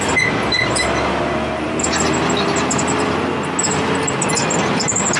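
Motorcycle engine running steadily under way, with a few short sharp high clicks.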